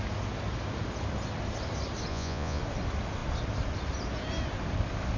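Small birds chirping in quick, high calls from about one to four and a half seconds in, over a steady low rumble of wind and distant traffic.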